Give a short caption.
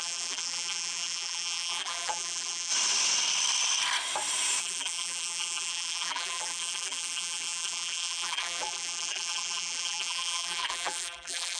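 Twist drill in a machine spindle boring lightening holes through a steel cam-gear blank.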